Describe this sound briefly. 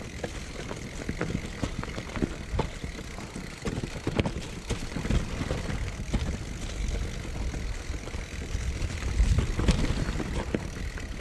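Mountain bike rolling down a rough singletrack over dry leaves and dirt: steady tyre and trail noise with the bike clattering through many small knocks.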